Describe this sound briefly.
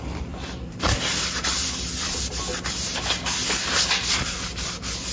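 Rubbing and scraping from hand work on engine parts during an engine rebuild, coming in uneven stretches over a steady low hum.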